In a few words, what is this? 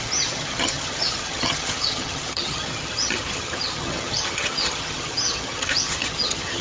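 knife chopping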